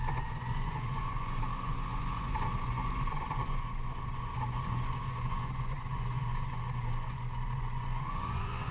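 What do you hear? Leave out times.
Magni M-22 Voyager gyroplane's engine and pusher propeller running steadily while it taxis on grass, heard close up from the open cockpit.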